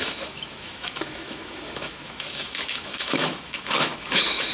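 Pocket knife cutting the packing tape on a cardboard shipping box, with the cardboard handled as it goes: a few short, sharp scraping and tearing strokes in the second half, the loudest about three and a half seconds in.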